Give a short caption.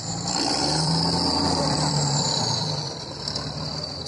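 Trial truck's engine revving hard again and again, its pitch rising and falling as the truck is driven through deep mud.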